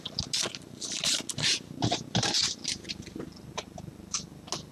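Trading cards being handled and put down on a stack: irregular soft clicks, flicks and slides of card stock, a little busier in the first three seconds.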